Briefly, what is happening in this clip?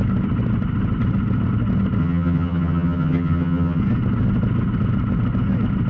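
Motorcycle engine idling steadily at an unchanging pitch.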